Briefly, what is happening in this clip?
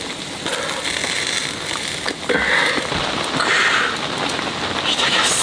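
Heavy rain pattering on the tent, mixed with chicken-and-leek yakitori skewers sizzling on a small wire-mesh grill. A few short murmurs and hums from a man break through now and then.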